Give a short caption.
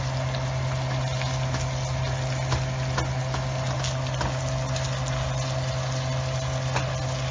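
Ground beef and onions sizzling in a frying pan in their grease, with scattered small pops and the scrape of a spatula stirring them, over a steady low hum.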